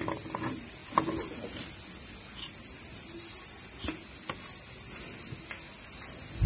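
Crickets chirp steadily in the background while a clutch housing is worked by hand onto the gears of a Bajaj Pulsar engine, giving a few light metal clicks and taps. Near the end comes a single dull thump, the loudest sound.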